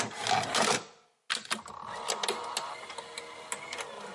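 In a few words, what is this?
clicking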